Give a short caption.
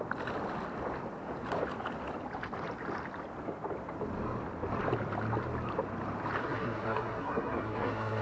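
Water lapping and sloshing against a small skiff's hull, with wind on the microphone and a few small knocks.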